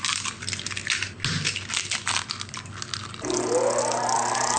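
Hen's eggs being cracked into a ceramic bowl: a run of sharp shell cracks, taps and crackles. About three seconds in it gives way to the eggs being beaten with a fork in the bowl, a steady sound with a tone rising in pitch under it.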